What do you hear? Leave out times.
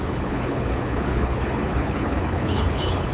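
Steady, loud low rumble with an even hiss above it, with no distinct events.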